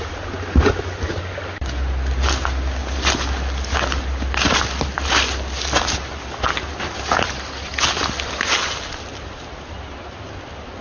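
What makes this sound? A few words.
footsteps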